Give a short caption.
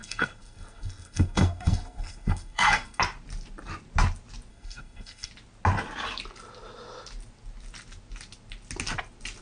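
A wooden spoon knocking and scraping in a wooden bowl as rice and stir-fried gopchang are mixed: irregular soft knocks and clicks throughout.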